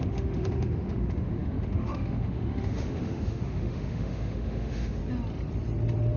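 Steady low rumble of a car's engine and tyres heard inside the cabin while driving, with a faint hum rising slightly near the end.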